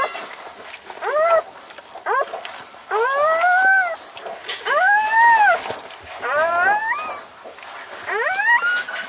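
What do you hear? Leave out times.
A newborn puppy crying.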